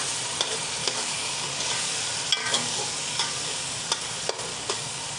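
Spiced onion-tomato masala sizzling in oil in an aluminium pot as it is fried down (bhuna) and stirred with a spoon, with short clicks of the spoon against the pot every second or so.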